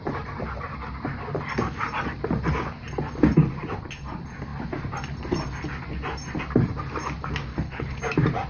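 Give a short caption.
Several dogs play-wrestling: panting and scuffling against each other, with irregular louder bumps.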